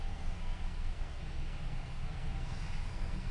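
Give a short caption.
Chevy 5.3-litre LS V8 firing up on its first start after a head gasket replacement, heard from inside the truck's cab.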